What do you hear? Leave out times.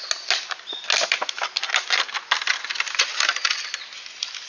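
A few loud bursts of rustling and crinkling, with many sharp clicks and taps, as camping gear and a plastic food container are handled. Birds chirp faintly.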